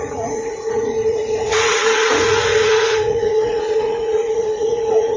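Pulp-molding egg-tray forming machine running with a steady whine. About one and a half seconds in, a loud hiss of air lasts a second and a half while the forming mould works in the pulp tank.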